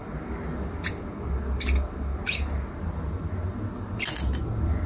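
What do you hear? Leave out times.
Metal parts of a hand coffee grinder clicking and clinking as it is taken apart: a few light clicks.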